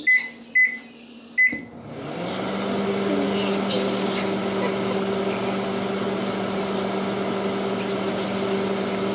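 Microwave oven keypad beeping three times as buttons are pressed, then the microwave starts about one and a half seconds in and runs with a steady hum.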